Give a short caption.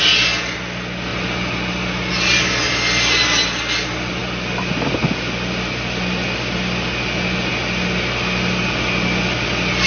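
Balfour Samurai 700 buzz saw running with a steady hum, its circular blade biting through firewood sticks in about nine short cuts to make smoker chunks. The tractor powering it runs underneath.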